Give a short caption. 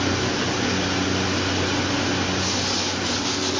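Steady machine hum: a low electrical drone under an even, fan-like rush.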